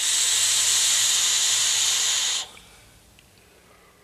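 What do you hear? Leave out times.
Airy hiss of a hit on a mechanical-mod vape with a rebuildable dripping atomizer.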